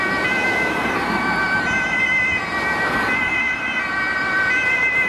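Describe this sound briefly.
Two-tone German fire-engine siren (Martinshorn), high and low notes alternating, with two sirens overlapping.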